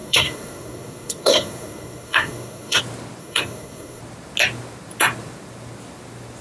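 Hands striking or slapping together while signing: about eight short, sharp taps at an uneven pace over some five seconds, over a faint steady low hum.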